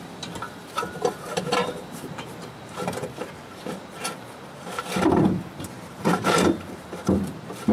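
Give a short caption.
Irregular metal clunks, knocks and rubbing scrapes as a car's exhaust pipe is handled and pushed onto its rubber rear hangers, in scattered groups with short pauses between.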